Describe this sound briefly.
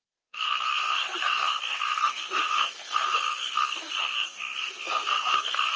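Wild forest ambience: scattered short bird chirps over a steady hiss.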